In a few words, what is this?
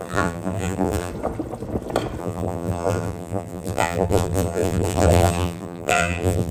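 dishes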